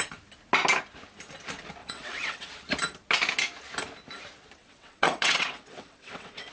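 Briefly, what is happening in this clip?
Metal hand tools such as pliers and an adjustable wrench being taken out of a fabric backpack and set down on a wooden workbench: irregular metallic clinks and clanks, with the bag rustling in between.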